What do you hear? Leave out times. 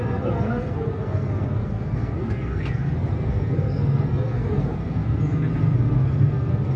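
Busy street-stall ambience.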